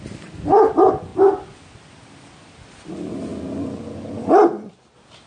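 A dog barking: three quick barks about half a second in, then a longer, lower sound and one more loud bark about four and a half seconds in.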